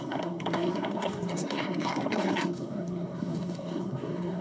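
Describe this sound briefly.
Irregular small clicks and taps of a hand screwdriver on a toggle light switch's screw terminals and metal mounting strap as wires are tightened down and the switch is screwed into the wall box, over a steady low hum.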